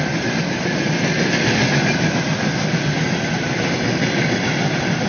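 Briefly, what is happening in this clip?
Freight train wagons (tank cars, open wagons and hopper cars) rolling past at close range, a steady loud rumble and clatter of wheels on the rails with a thin high ringing tone running through it.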